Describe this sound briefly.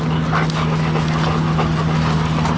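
Weimaraner puppies playing rough: scuffling on dirt with scattered short puppy sounds, over a steady low hum.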